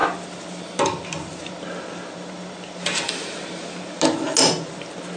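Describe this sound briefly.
Wire being bent and straightened with pliers against a steel jig block in a vise: scattered metal clinks and taps.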